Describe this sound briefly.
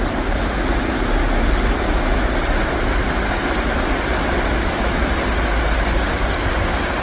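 Creek water rushing steadily over rocks, an even hiss with a low rumble beneath it.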